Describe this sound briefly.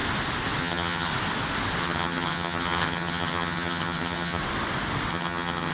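Waterfall plunging into a rock basin: a steady, unbroken rush of falling water.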